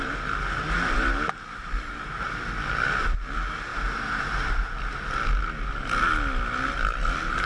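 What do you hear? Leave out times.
Motocross bike engine heard from a camera mounted on the bike, its revs rising and falling again and again as the rider races around the dirt track. Sharp knocks cut in now and then.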